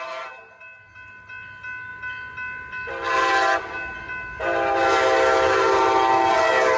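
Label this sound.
train horn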